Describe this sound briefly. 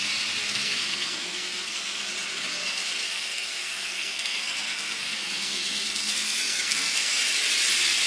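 Bachmann HO-scale John Bull model train running on its track: a steady whir of the locomotive's small electric motor and gearing with the wheels running on the rails.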